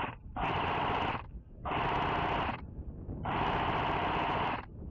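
Airsoft rifle firing on full auto in four bursts: a short one, then three of about a second each, the last the longest.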